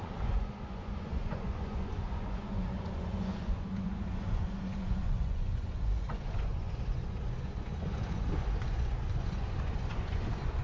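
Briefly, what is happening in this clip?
Heavy low rumble of wind on the microphone and road noise while riding a bicycle.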